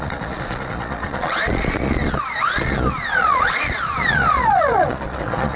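A 64 mm eight-blade electric ducted fan on a brushless motor whining as it is throttled up and back three times in quick succession, starting about one and a half seconds in. Each blip makes the pitch climb and drop, and the last one winds down over about a second.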